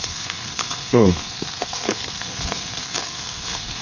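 Bacon sizzling in a skillet over a campfire, a steady hiss with small crackles. About half a second in, a short vocal sound from the man eating the bacon falls steeply in pitch.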